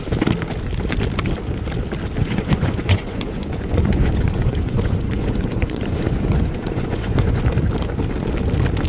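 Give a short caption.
Mountain bike riding downhill over stones and dirt: steady tyre rolling noise with frequent clicks and rattles from the bike, and wind buffeting the microphone.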